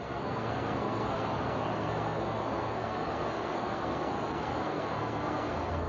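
Steady rushing outdoor background noise, like distant traffic, fading in at the start; about five and a half seconds in it gives way to a lower, steadier hum.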